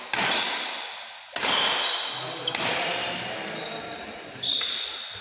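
Badminton doubles rally: several sharp racket strikes on the shuttlecock, one to two seconds apart, each echoing in the hall. Sneakers squeak on the court floor between shots.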